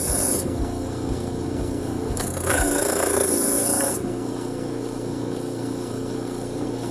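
Homemade disc sander driven by an old washing machine motor, sanding a block of wood held against the disc. The motor hums steadily underneath, and the gritty hiss of the sanding is loudest at the start and again from about two and a half to four seconds in, then eases off as the pressure lightens. A single sharp click comes near the end.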